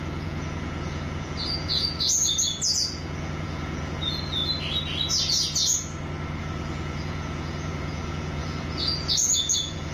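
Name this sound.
songbird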